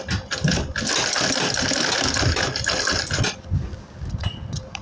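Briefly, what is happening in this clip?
Sewing machine stitching a webbing strap down onto a PVC leather bag panel.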